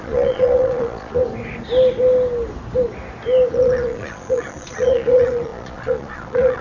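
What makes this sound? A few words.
dove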